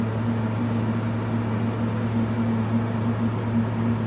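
A machine's steady low hum, with a higher tone in it that flutters rapidly.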